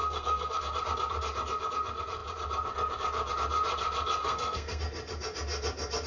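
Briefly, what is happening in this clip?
Hand filing steel: a needle file rasping back and forth in the tang slot of a steel knife guard held in a vise.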